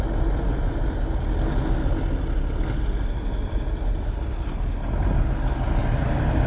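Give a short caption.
Heavy diesel engine of earthmoving machinery running under shifting load.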